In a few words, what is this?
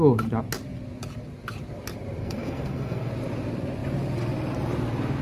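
spoon and bowl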